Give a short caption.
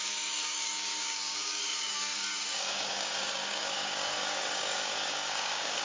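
Dremel rotary tool with a cut-off wheel cutting thin sheet steel: a steady high whine with hiss, its pitch sagging slightly under load.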